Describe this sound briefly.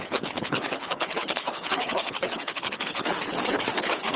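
Kick scooter's small wheels rolling along a footbridge deck.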